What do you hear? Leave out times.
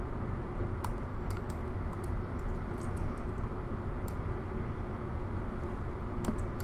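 Scattered clicks of a computer keyboard and mouse, a few at a time with pauses between, over a steady low background hum.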